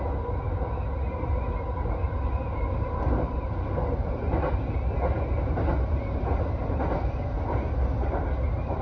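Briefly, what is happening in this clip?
An electric commuter train running steadily along the track, heard from inside the driver's cab. There is a constant rumble of wheels on rail, a held whine, and occasional clicks as the wheels pass over rail joints.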